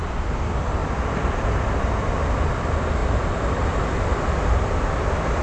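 Steady flight-deck noise of an Airbus A330 in flight: an even rushing noise over a strong low rumble.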